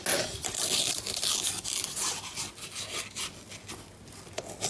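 Paper coin-roll wrapper being torn and peeled back by hand, with tearing and crinkling in the first two seconds, then dying down to a few faint clicks.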